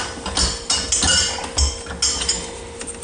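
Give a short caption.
Metal clinking and scraping as the cylinder block of a 1973 Honda CB450 engine is worked up its studs and lifted off the pistons.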